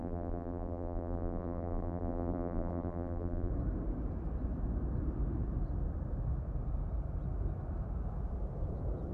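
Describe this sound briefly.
An airplane's engines heard as it moves away: a steady rush of engine noise that slowly fades, with a few faint tones drifting down in pitch.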